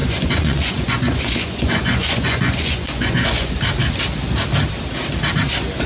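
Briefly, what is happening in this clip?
Colored pencil scratching faintly on construction paper in a quick run of short strokes, drawing a spiky texture.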